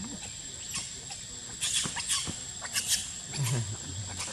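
Macaques moving about: a few short low grunts and scattered clicks and rustles, over a steady high whine.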